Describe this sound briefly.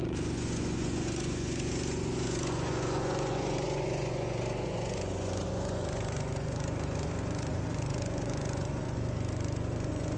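Small motorboat's engine running steadily under way, a constant low drone.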